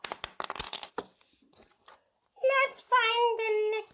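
Small clicks and rustles of hands handling plastic toys for about a second, then a child's voice making two wordless, drawn-out sung sounds, the second held steadily for nearly a second.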